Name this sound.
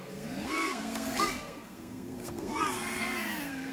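FPV drone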